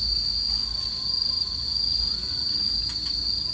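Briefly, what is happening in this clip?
A chorus of crickets keeps up a steady, high-pitched chirring, with a few light clicks of metal tongs on the grill grate.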